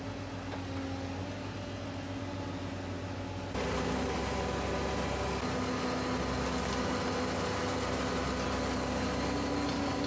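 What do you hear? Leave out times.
Heavy scrapyard machinery, a tracked mobile shredder and a grab-arm excavator, running with a steady diesel hum, with an occasional sharp metal clank.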